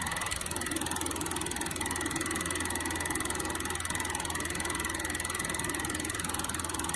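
Steady low hum and hiss with a faint, constant high-pitched whine, unchanging throughout.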